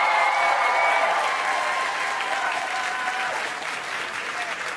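Audience applauding, dying down slowly toward the end.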